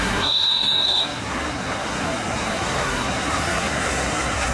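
Road traffic going by close at hand, vehicles rushing past in a steady noise. A brief high-pitched squeal sounds about half a second in and lasts under a second.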